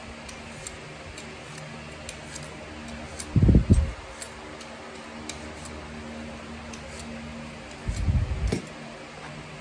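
A vegetable peeler scraping a potato: faint, repeated scraping ticks over a steady mechanical hum, with two short low thumps about three and a half and eight and a half seconds in.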